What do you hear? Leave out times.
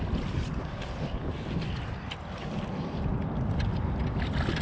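Wind rumbling over the microphone, with small waves lapping against shoreline rocks and a few light clicks from the landing net being handled.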